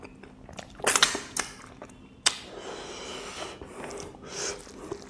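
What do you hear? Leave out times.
Close-miked chewing of pork and rice, with many small wet clicks and a few sharper mouth sounds.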